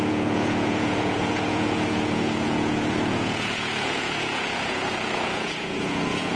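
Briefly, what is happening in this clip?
Large truck-mounted wood chipper and its grapple loader running, engines droning steadily while branches are fed into the feed roller and chipped.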